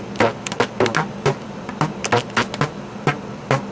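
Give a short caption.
A stretched rubber band plucked over and over by hand.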